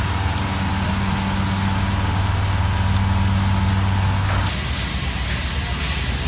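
Steady low hum of a supermarket freezer case's refrigeration machinery. It stops abruptly about four and a half seconds in, leaving a fainter steady background noise.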